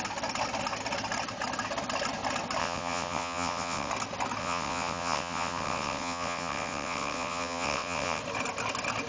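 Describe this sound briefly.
A 1967 Corvette's 427 cubic-inch Tri-Power V8 idling steadily.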